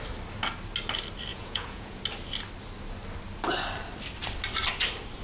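A pistol-grip trigger oil can being pumped, making faint, irregular clicks as oil is squirted into a rotary engine's housing during assembly.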